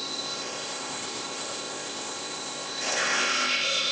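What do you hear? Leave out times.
Routech OIKOS CNC machining center's spindle running at high speed with a steady high whine while its cutter machines a wooden beam.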